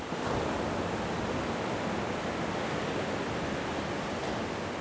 Brooklyn, NY, USA - Under the Boardwalk, Coney Island Beach.
Under the Boardwalk, Coney Island Beach.
Zoom H4n
8 November 2016